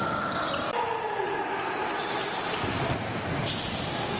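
Basketball game sounds: a basketball bouncing on the court, with voices of players and spectators mixed in.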